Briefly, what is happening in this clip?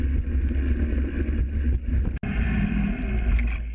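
Wind buffeting the microphone of a bike-mounted action camera over the tyre rumble and frame rattle of a mountain bike riding a dirt and leaf-covered trail.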